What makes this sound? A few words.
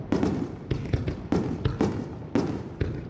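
fireworks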